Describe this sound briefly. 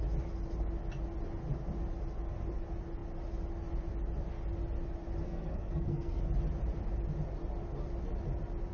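Rubber-tyred airport people-mover car running along its concrete guideway, heard from inside the car: a steady low rumble with a constant hum over it.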